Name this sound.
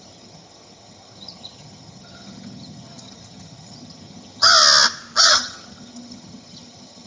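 bird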